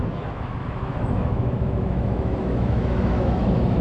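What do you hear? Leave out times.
Honda CBR150R's single-cylinder engine running while riding, under a steady rush of wind and road noise.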